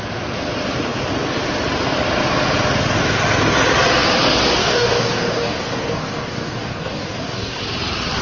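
A motor vehicle passing by on a nearby road: its engine and tyre noise swell up, are loudest about three and a half seconds in, then fade away.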